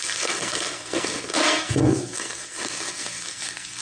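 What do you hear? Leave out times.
Plastic bags rustling and plastic tubs being handled as cubes of white cheese are packed: irregular crinkles, clicks and light knocks.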